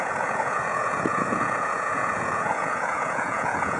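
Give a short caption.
Handheld propane torch burning with a steady hissing flame while it shrinks heat-shrink tubing over a wire splice.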